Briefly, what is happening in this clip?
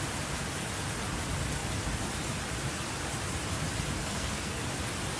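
Heavy rain pouring steadily on garden foliage and a tiled patio, an even hiss.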